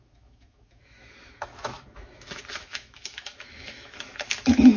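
Clear plastic packaging tray handled and worked with a knife: a run of crackles and clicks starting about one and a half seconds in, with a dull knock about four and a half seconds in.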